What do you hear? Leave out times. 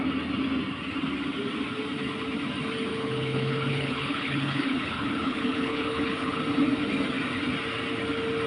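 Walk-behind electric floor grinder switching on and grinding a cast terrazzo concrete floor, with its attached dust vacuum running: a steady grinding noise that starts suddenly.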